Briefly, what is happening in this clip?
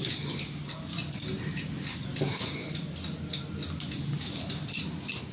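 Silicone pastry brush dabbing and spreading sauce over pizza dough on a baking tray.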